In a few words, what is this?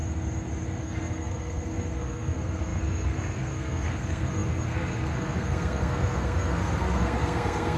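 truck engine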